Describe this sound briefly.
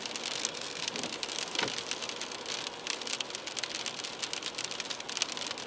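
Rain striking a moving car's windscreen and body, heard inside the cabin as a dense, steady spatter of small ticks over the hiss of tyres on a wet road.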